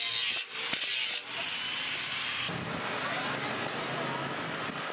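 Angle grinder with an abrasive disc grinding down weld seams on a steel motorcycle fuel tank, easing off the metal briefly twice. The grinding cuts off abruptly under three seconds in, leaving a steady rushing background.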